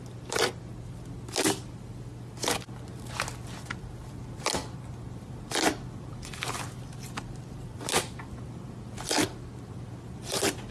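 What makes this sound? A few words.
slime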